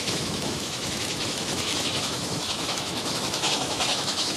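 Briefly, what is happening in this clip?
Reading T-1 4-8-4 steam locomotive No. 2102 working with a train, giving a loud, dense hiss of steam and exhaust.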